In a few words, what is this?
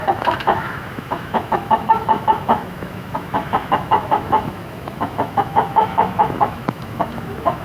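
chicken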